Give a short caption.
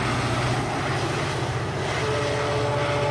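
An Indian Railways WDP4D diesel locomotive (EMD two-stroke V16) approaches with its engine drone growing louder.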